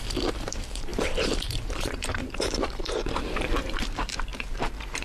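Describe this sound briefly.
Shells of raw, sauce-marinated black tiger prawns crackling and snapping as they are pulled apart by hand, mixed with wet crunching and chewing. Many sharp clicks and crunches come one after another without pause.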